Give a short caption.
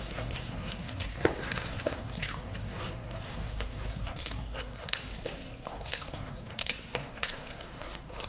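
Close-miked chewing of luchi (deep-fried puffed bread) with spicy potato curry, full of wet mouth clicks and lip smacks.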